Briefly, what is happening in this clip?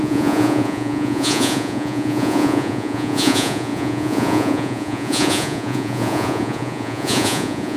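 Paper straw making machine running.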